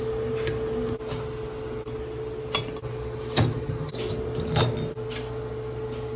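Tongue-and-groove pliers clinking against a shower valve's stem and cartridge as they are worked loose, a few sharp metallic clicks, loudest about three and a half and four and a half seconds in, over a steady hum.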